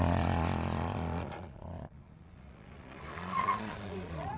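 A touring motorcycle's engine accelerating away, rising in pitch and fading. After a break, a Volkswagen GTI hatchback's engine is heard as the car pulls past, with a short squeal that rises and falls near the end.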